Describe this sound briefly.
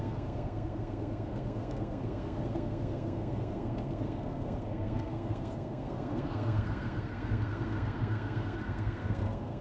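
Steady engine and tyre noise of a car driving at highway speed on a wet road, heard from inside the cabin as a continuous low rumble.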